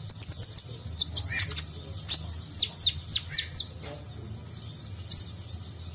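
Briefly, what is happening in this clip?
Male Van Hasselt's sunbird (konin) singing in full voice.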